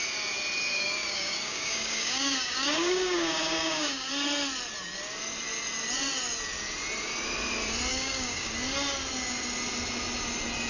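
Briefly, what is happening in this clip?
Electric ducted fans of RC model airliners taxiing: one high whine held fairly steady.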